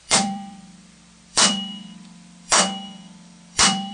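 Four sharp strikes, a little over a second apart, on a vibraphone prepared with a thin wooden strip laid across its aluminium bars. Each gives a dry crack and leaves a low bar tone ringing.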